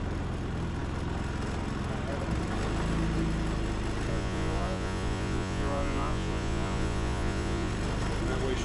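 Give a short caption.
Predator 3500 inverter generator's single-cylinder four-stroke engine running steadily.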